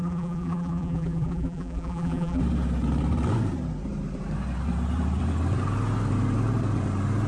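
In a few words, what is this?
engine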